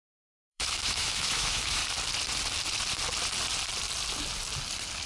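Battered food sizzling in hot oil in cast-iron skillets over a campfire: a steady hiss with sharp pops now and then. It starts suddenly about a second in.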